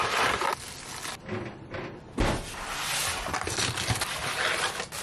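Cardboard frozen-pizza boxes being handled and torn open, with rustling and crinkling throughout and a single thump about two seconds in.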